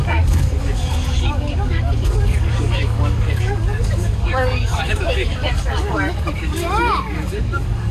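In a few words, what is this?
school bus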